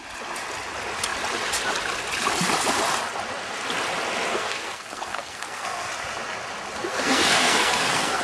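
Small waves lapping on a sandy shore, with two louder washes of surf.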